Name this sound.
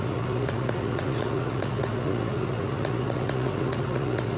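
handling noise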